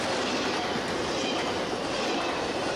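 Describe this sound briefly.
Cars of a CSX intermodal freight train rolling steadily past at close range, a continuous loud rumble with the wheels clicking rhythmically over the rail joints.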